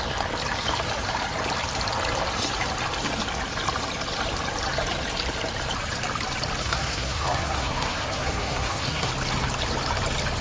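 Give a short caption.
Shallow creek water running and trickling over rocks.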